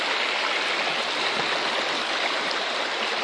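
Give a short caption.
Shallow river water rushing steadily over rocky riffles and small rapids.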